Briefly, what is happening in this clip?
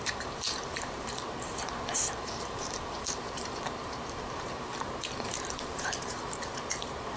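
Close-up mouth sounds of someone eating a small boiled egg and chewy rice cakes: wet chewing with scattered sharp smacks and clicks.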